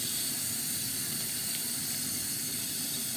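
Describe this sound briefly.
Bathroom sink tap running, its stream pouring onto the dry soil of a potted plant to water it: a steady hiss.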